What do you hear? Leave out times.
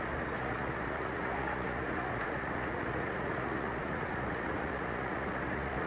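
A steady hiss and rumble of background noise at an even level.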